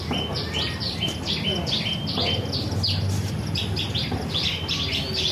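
Small songbirds chirping in a rapid, nonstop run of short, high notes, several overlapping at about four to five a second, broken briefly near the end.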